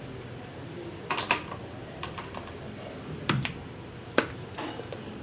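A few light, separate clicks and knocks, the sharpest about three and a half and four and a half seconds in, from plastic spice jars and a spoon being handled around a plastic mixing bowl.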